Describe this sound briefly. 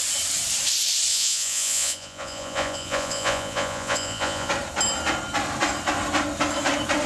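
A 5/12-scale live steam locomotive.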